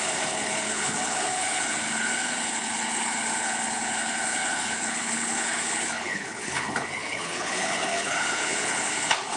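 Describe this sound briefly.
Automated side-loader garbage truck.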